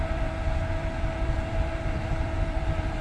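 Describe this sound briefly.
GEU40 diesel-electric locomotive idling at a standstill: a steady low rumble with a constant hum over it.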